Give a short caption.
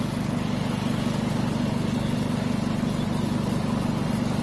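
Garden tractor's engine running loud and steady while the tractor drives across the lawn, an even drone with no change in speed.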